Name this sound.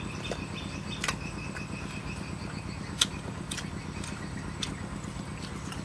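cutlery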